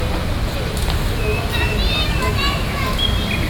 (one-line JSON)
{"title": "和平公園, Da'an District - The elderly and children", "date": "2015-06-28 18:00:00", "description": "In the park, The elderly and children, Bird calls, Very hot weather, Rope skipping", "latitude": "25.02", "longitude": "121.54", "altitude": "20", "timezone": "Asia/Taipei"}